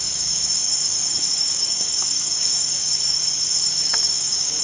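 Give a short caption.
A steady, high-pitched chorus of insects drones without a break.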